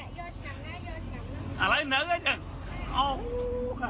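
Mostly talking, loudest about two seconds in, over a steady low rumble, with a short steady tone near the end.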